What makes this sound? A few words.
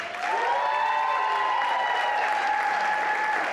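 audience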